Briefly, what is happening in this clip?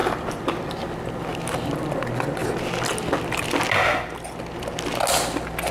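Kitchen scissors cutting through the hard shell of a boiled giant lobster claw, with crunching snaps and clicks as the shell cracks.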